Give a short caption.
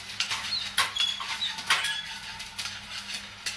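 Metal parts clinking and knocking as a car's front steering knuckle and steel press tooling are handled on a hydraulic press bed, with short metallic rings.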